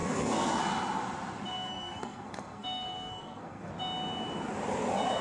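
A car's door-open warning chime beeping steadily, a high tone about once a second, over a rushing noise that swells and fades twice.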